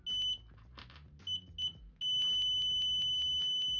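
BSIDE ADMS9CL multimeter's continuity beeper sounding as its probes make contact: a short high-pitched beep, two quick chirps, then a long steady tone held for about two seconds. It is definitely loud, about 88 dB on a sound meter.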